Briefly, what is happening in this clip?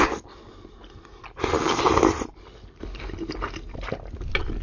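Close-miked eating sounds.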